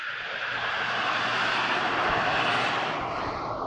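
A vehicle passing close by: a rush of noise that swells over about a second, holds, and fades away near the end.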